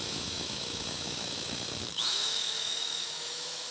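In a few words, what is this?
hammer drill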